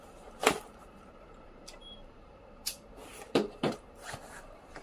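A cardboard subscription box being opened by hand: a few sharp knocks and rustles of box and packaging, the loudest under a second in.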